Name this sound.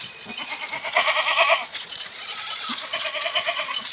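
goat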